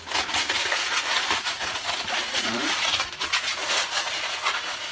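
Latex 260 modelling balloons squeaking and rubbing against each other as they are twisted and tied together, a run of short squeaks and crinkles with one brief low squeak about two and a half seconds in.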